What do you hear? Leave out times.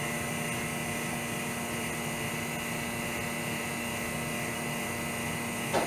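Vacuum pump running steadily with an even hum and hiss, pulling air out of the PVA bags over a prosthetic socket during resin lamination.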